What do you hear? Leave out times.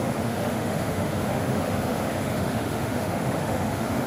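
Steady rush of river rapids and a small waterfall, an even wash of water noise that does not change.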